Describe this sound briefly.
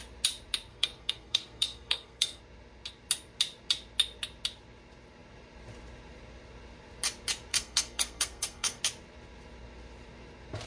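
Stone being knapped.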